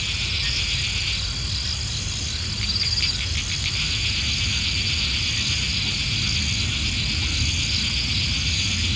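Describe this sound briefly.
Night chorus of crickets and other insects.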